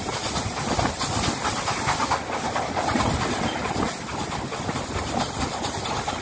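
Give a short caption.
Train hauled by a USATC S160 2-8-0 steam locomotive running along the line, heard from an open carriage window: a steady rushing hiss of steam and wind with the rattle of the carriage running over the track.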